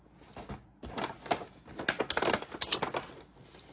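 Plastic-wrapped cardboard box being handled and turned over on a wooden shelf: irregular crinkling, scraping and small knocks, busiest from about half a second in until near the end.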